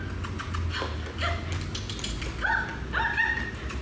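Shiba Inu giving a run of short, high-pitched whining yelps, each sweeping up in pitch, with a longer held whine about three seconds in.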